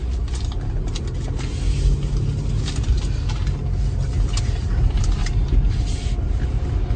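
Low rumble of a car's engine and tyres heard from inside the cabin as it rolls slowly, with a few light clicks scattered through it.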